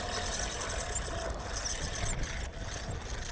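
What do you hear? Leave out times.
Fishing reel being cranked, a faint steady whir with light ticking, as the line is worked free of a snag.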